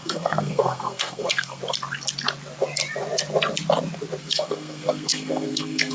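Several people crunching and chewing firm mango slices: a quick irregular run of sharp crunches and wet chewing, with a low steady hum underneath.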